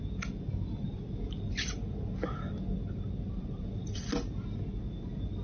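Low steady room hum with a faint high whine, broken by a few short clicks and taps, one much sharper click about four seconds in.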